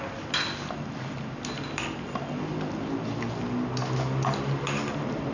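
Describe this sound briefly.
Metal spoon clinking and scraping irregularly against a stainless steel mixing bowl as chopped fruit is stirred through cream.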